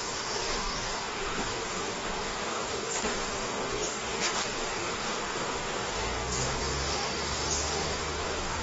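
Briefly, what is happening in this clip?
A swarm of honeybees buzzing steadily around an open hive.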